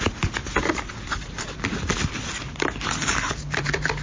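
Cardboard and paper packaging of a Fitbit Charge 2 box being handled: an irregular run of short scrapes, taps and rustles as the box insert and flaps are moved.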